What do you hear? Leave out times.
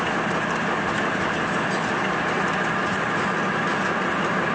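Automatic napkin folding and packaging machine running: a steady, even mechanical hum with a few constant tones, from the conveyors and flow-wrapper working continuously.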